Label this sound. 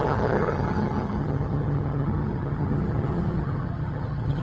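vehicle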